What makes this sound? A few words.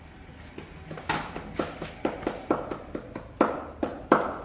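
knocking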